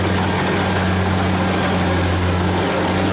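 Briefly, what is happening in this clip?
Kubota DC70 combine harvester's diesel engine running steadily with a low hum as the machine cuts and threshes rice.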